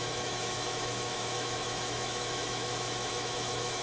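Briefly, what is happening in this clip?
Shop vacuum running steadily while cleaning out the dryer base.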